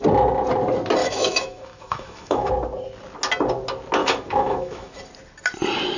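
Intermittent metallic clunks, clicks and rattles of an aluminium strip being handled and repositioned on a metal-cutting bandsaw, ready for its second cut.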